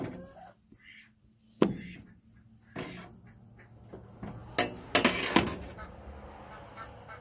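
Hen squawking as she is coaxed out of a nesting box, mixed with rustling and several sharp knocks from the handling. The biggest knocks come about one and a half seconds in and again about four and a half to five and a half seconds in.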